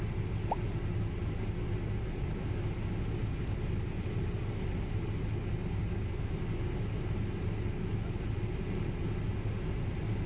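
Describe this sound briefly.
Helicopter in flight heard from inside the cabin: a loud, steady drone of engine and rotor.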